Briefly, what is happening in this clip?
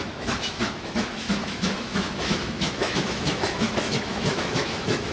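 Railway coaches rolling past, their wheels clicking rhythmically over rail joints and points and growing louder.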